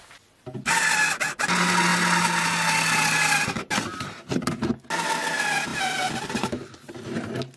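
Cordless screwdriver driving screws through a plastic jug into a wooden board: a loud motor whine in two runs of about three and two seconds with short stop-start bursts between and after, its pitch sinking slightly during each run.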